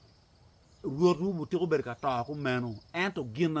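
A faint, steady, high-pitched insect trill, heard on its own for about the first second, then under a man's voice as he starts talking again.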